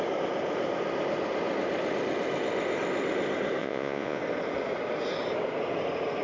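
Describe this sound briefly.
Engine sound of radio-controlled scale trucks driving, over a steady hall din.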